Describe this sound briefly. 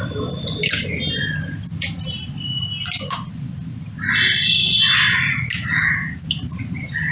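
Water dripping and splashing as a hand scoops guppy fry out of a tank, heard as scattered sharp drips and plops over a steady low hum. Birds chirp briefly now and then.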